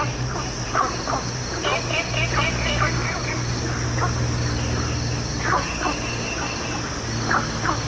TaoMi River, Puli Township - Frogs sound
Dogs barking, Frogs chirping
Zoom H2n MS+XY
Puli Township, 桃米巷29-6號, 29 April 2015, ~22:00